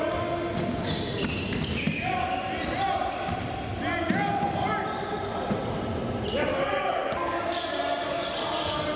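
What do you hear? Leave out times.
Basketballs bouncing on a gym's hardwood floor, with players' overlapping chatter echoing in the large hall.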